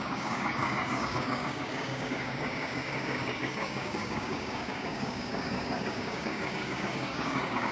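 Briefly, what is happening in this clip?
Natural gas hissing out of an opened gas service pipe at a household meter, blowing out the water that had collected in the line and spraying it; a steady rushing hiss. The water in the meter line is what had been blocking the gas supply.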